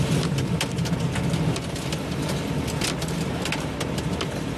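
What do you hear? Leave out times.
Hail and heavy rain drumming on a vehicle's roof and windshield, heard from inside the cab: a dense, steady patter of sharp ticks.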